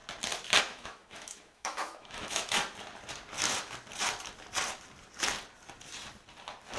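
Plastic Priority Mail mailing envelope being opened by hand, crinkling and rustling in a run of uneven bursts, the loudest about half a second in.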